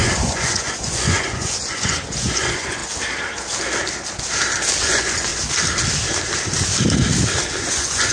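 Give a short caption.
Wind buffeting the microphone, a steady low rumble, with a walker's footsteps through tall meadow grass heard as scattered soft thumps.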